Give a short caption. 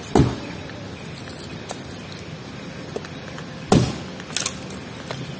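A few sharp knocks as cooking gear is handled while a raw beef steak is being seasoned.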